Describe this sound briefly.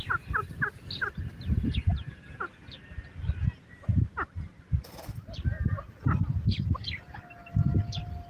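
Grey francolin clucking softly at irregular intervals as it forages, with small birds chirping in the background.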